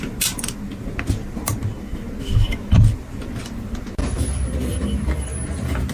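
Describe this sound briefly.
Handling noises from a small plastic auto-clicker and its metal rod arm: scattered knocks, rattles and short scrapes.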